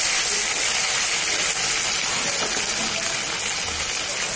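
Marinated chicken pieces deep-frying in hot oil in a kadai: a steady, dense sizzle that eases slightly toward the end.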